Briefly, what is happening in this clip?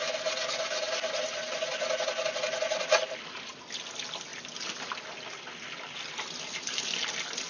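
Faucet running scalding hot water into a sink, splashing over a Bakelite radio cabinet that is held and turned under the stream, with a couple of light knocks.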